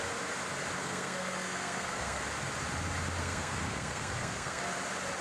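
Waterfall cascading down stepped rock: a steady, loud rush of falling water, with faint low notes coming and going underneath.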